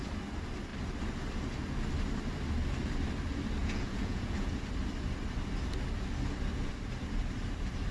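A moving intercity coach heard from inside the cabin near the driver: a steady low drone of engine and road noise, with tyres running on a wet road.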